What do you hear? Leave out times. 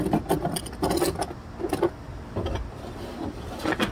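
Metal costume-jewelry brooches clinking and rattling against each other as they are picked through.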